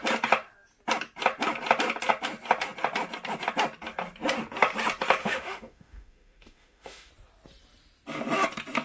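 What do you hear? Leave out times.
Small hand saw cutting a thin wooden stick with quick back-and-forth strokes, in three bouts.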